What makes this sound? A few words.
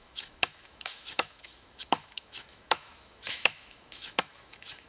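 ferro rod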